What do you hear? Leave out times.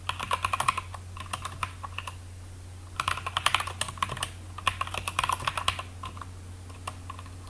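Typing on a computer keyboard: bursts of rapid keystrokes with short pauses between them, over a steady low hum.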